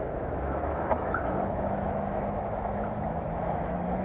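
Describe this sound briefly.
Bicycle rolling along a dirt path: a steady rumble of tyres on dirt and wind on the handlebar-mounted camera.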